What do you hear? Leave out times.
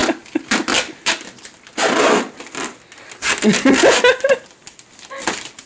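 Adhesive tape ripped off the roll in about four long, noisy pulls and pressed onto a gift wrapped in shiny foil paper, with crinkling of the paper.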